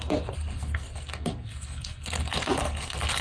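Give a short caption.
Pink-dyed gym chalk being crushed: a run of irregular crunches and crackles with a few sharper snaps, over a steady low hum.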